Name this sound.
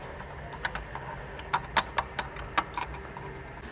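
LEGO bricks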